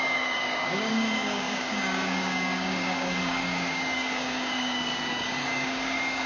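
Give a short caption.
Electric hand mixer running steadily at one speed, its beaters whipping cake batter in a bowl, with an even motor hum and a thin high whine.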